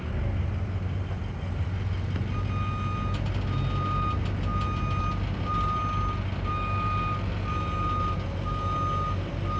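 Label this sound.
backup alarm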